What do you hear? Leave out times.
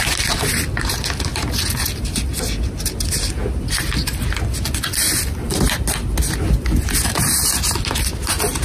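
Thin kami origami paper rustling and crinkling as hands fold and crease it, in irregular bursts with sharp crackles.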